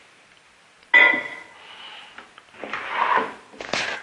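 A cup of water set down on a microwave oven's glass turntable tray about a second in: a sudden knock with a short ringing tone that fades quickly. Soft handling noise follows, then a short sharp click near the end.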